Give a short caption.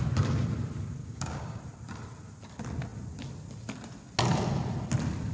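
Volleyballs being struck and slamming onto the court floor in a large echoing sports hall.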